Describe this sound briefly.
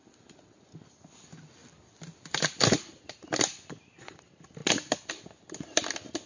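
A machete blade knocking and scraping against a wooden log as it cuts into it, in irregular strokes.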